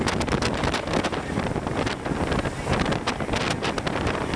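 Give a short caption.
Motorboat running at speed: a steady engine and churning wake, with heavy wind buffeting on the microphone.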